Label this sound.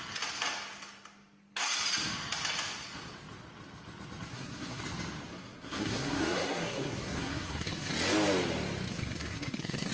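motorcycle engine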